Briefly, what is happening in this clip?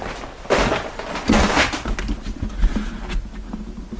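Footsteps scuffing and crunching over a debris-strewn floor, with rustling, in a few short separate bursts.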